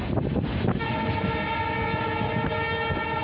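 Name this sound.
train horn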